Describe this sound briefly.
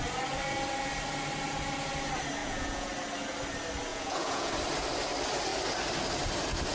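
CNC machine running.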